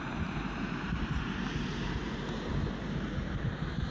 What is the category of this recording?
Soundscapes > Urban